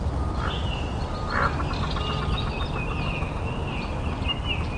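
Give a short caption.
Hooded merganser hen and ducklings calling on the water.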